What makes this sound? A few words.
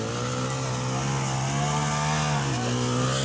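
motorcycle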